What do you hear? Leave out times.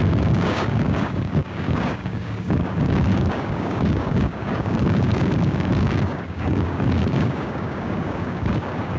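Snowmobile engine running steadily while riding across open snow, with heavy wind rushing over the phone's microphone.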